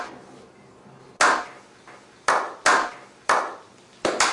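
A slow clap: single hand claps about a second apart, each with a short ringing tail, then quickening into the faster claps of several people near the end.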